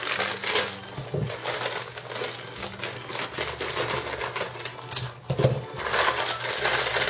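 Plastic packaging crinkling and rustling in a steady run of small crackles as a bag is handled and opened, with a thump about five seconds in.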